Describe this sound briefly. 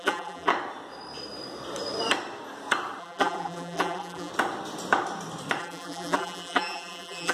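Butcher's cleaver chopping raw chicken on a wooden log chopping block.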